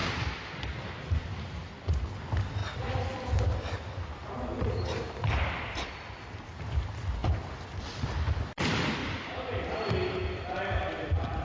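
Stocking feet stepping and stamping on a wooden sports-hall floor during kung fu sparring footwork: irregular dull thuds that echo in the large hall.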